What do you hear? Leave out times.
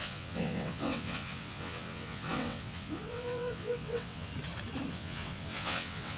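Macaques moving through dry leaf litter.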